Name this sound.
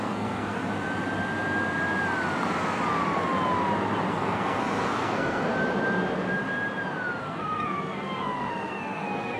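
siren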